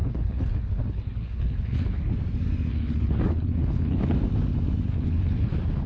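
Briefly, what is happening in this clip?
Wind buffeting the microphone of a helmet-mounted camera as a steady low rumble, with a motorcycle engine running faintly underneath.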